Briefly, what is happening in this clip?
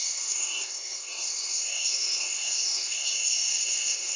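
Hand-held rotary tool with a small sanding drum sanding the edges of thin plywood cut-outs: a high motor whine that dips in pitch and recovers again and again as the drum is pressed into the wood.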